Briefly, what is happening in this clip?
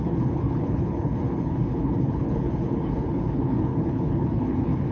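Steady cabin drone of a Boeing 737-8 MAX during descent: the rumble of airflow and the hum of its CFM LEAP-1B engines heard inside the cabin, with a faint steady tone running through it.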